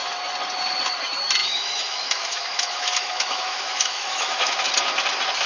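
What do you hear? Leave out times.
Oslo metro train running, its sound sped up: rapid, irregular clicks and knocks from the wheels over rail joints and points.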